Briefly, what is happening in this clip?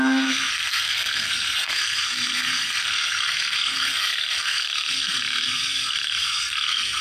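Male balloon frogs (Glyphoglossus molossus) calling.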